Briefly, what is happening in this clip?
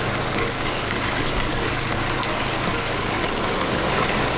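OO gauge model trains, among them a Hornby Terrier tank engine, running on the track: a steady rumble and whirr of wheels and motors, with a few sharp clicks.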